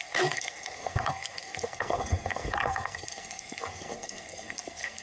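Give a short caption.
Underwater ambience heard through a diver's camera: a steady crackle of fine clicks with a few louder sharp clicks.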